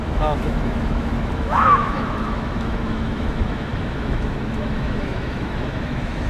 I have been conducting these recordings as an observer however sometimes my kindliness gets the better of me to help someone out. In this situation, I disregarded all the measures I have put in place to protect myself from the spread of Covid-19 and wanted to help a tourist capture his time in front of Belfast City Hall. Only after did I realize what I had done and cleaned my hands and equipment. Naturally, we are beings of interaction and I have not interacted with strangers in close to 5 months, it felt needed to help, to feel human again. It also changes my overall project from not only being observation but interactive audio soundscape journalism.
Northern Ireland, United Kingdom, 4 July 2020, 16:30